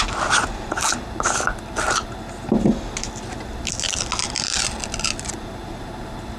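Plastic screw lid of a jar of acrylic nail powder being twisted off with a few scraping strokes and a short squeak, then, about three and a half seconds in, a quick run of sharp crackles as the printed seal is peeled off the jar's mouth.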